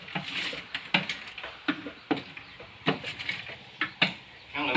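A 12-volt popcorn machine at work: a string of sharp clicks from the kettle, about two or three a second, over a faint low hum.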